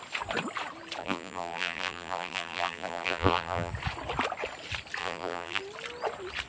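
Footsteps wading through shallow floodwater on a path, a steady run of short, uneven splashes and sloshes.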